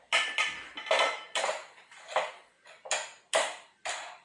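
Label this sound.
screw knob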